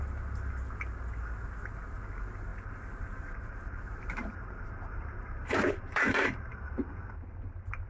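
Besan-battered potato fritters sizzling steadily in hot oil in a steel pot, with three loud metal clanks about five and a half seconds in as the fried fritters are lifted out with a steel spoon, and a few lighter clicks.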